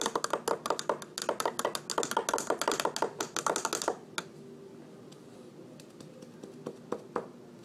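A spoon stirring soapy water fast in a drinking glass, clinking quickly against the glass for about five seconds. Then it stops, and a few single taps follow.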